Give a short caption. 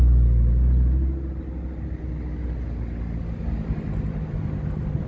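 Sports car engines in city traffic, passing and accelerating, including a yellow Audi R8 Spyder's V10. The loudest moment is a hard acceleration.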